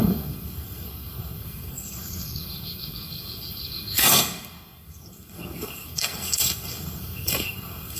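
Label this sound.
pellet impact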